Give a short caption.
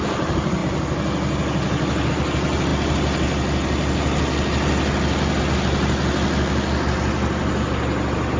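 Scania diesel engine of a 250 kVA supersilent generator set running steadily.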